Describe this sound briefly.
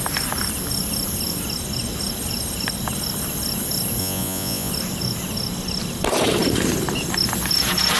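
A 'shooting star' firework going off.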